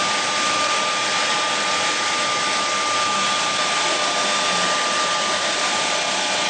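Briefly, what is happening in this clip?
Handheld hair dryer running steadily, blowing on a wet acrylic-painted canvas to dry it. It makes an even rush of air with a thin, constant whine over it.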